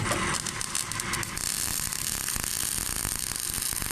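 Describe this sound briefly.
MIG/MAG welding arc from a CLOOS GLC 350W welder laying a bead on steel plate.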